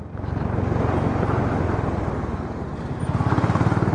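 Motorcycle engine running steadily at road speed, a low pulsing rumble with road and air noise; it grows louder shortly after the start and again near the end.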